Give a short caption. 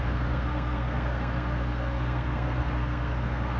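Heavy engine machinery running steadily while concrete is pumped: a Putzmeister trailer concrete pump with a ready-mix truck's chute feeding its hopper. It makes a constant, even drone with no change in pitch.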